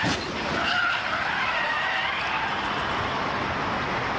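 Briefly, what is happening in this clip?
Steady rush of freeway traffic passing at speed, with several short wavering high-pitched sounds breaking through at intervals.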